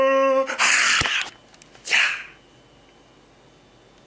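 A man's drawn-out vocal cry, held on one steady pitch, cuts off under a second in. It is followed by a loud breathy exhale and then a shorter hiss of breath about two seconds in, after which there is only faint room tone.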